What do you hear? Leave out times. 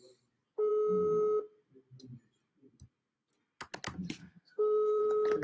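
Ringback tone of an outgoing phone call ringing out.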